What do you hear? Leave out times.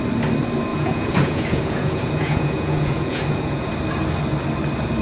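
Steady mechanical hum with a faint high whine, broken by a few faint clicks.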